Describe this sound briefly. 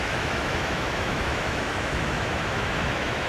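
Ocean surf washing onto a flat sandy beach, a steady rush, with wind buffeting the microphone in low gusty rumbles.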